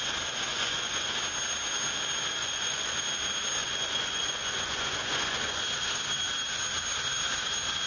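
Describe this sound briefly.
Jet dragster's turbine engine running with a loud, steady high-pitched whine.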